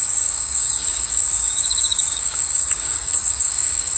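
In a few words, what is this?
insects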